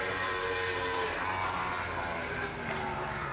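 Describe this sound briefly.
A passing engine.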